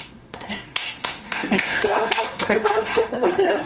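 A few scattered hand claps, then several people laughing.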